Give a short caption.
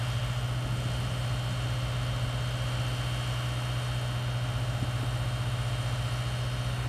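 Heavy excavator diesel engine running steadily at high revs with a deep hum.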